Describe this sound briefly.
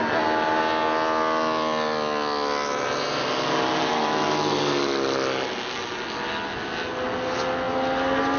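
Honda RC166 249cc six-cylinder four-stroke Grand Prix racing engine running at very high revs. Its pitch climbs through the gears and drops sharply at each gear change, again and again, as the bike laps the circuit.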